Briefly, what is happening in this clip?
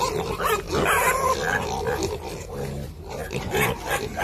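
A group of one-month-old piglets grunting continuously together, with many short clicks and knocks mixed in.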